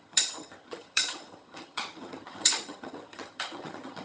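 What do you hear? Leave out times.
Beko WTK104121W washing machine drum turning and tumbling the load during its Anti Allergy wash.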